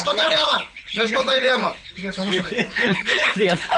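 A person talking in short phrases, with brief pauses about a second and two seconds in.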